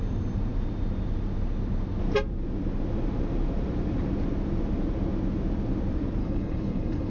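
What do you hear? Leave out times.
Diesel engine and cab noise of a SANY 6x4 dump truck driving on the road, a steady low rumble heard from inside the cab.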